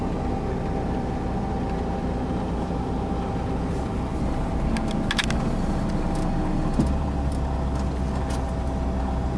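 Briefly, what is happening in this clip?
Heavy diesel vehicle engine running steadily.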